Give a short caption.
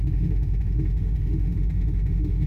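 2005 Chevy Tahoe's 5.3-litre V8 running steadily at idle, a little loud with no exhaust past the Y-pipe and catalytic converters. It is misfiring on cylinders 1, 3 and 7, which the mechanic traces to a faulty bank one oxygen sensor making it run rich.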